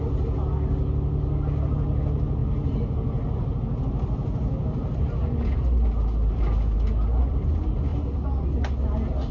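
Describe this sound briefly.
Cummins ISL 8.9 diesel engine and Voith DIWA automatic gearbox of an Alexander Dennis Enviro500 MMC double-decker bus running, heard from inside the bus. Its pitch rises and falls several times as it takes the bends.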